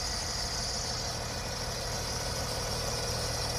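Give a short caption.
A 2009 Peterbilt's Cummins inline-six diesel engine idling steadily, a low rumble under a constant high whine.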